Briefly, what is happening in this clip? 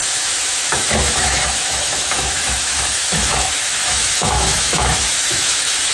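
Potatoes frying in a skillet with a steady sizzle, stirred a few times with a utensil scraping the pan, the potatoes nearly done.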